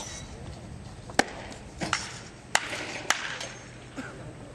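Wooden baseball bats hitting pitched balls in adjacent batting cages: a string of sharp, irregularly spaced cracks, about half a dozen, the loudest a little over a second in and just before and after the three-second mark.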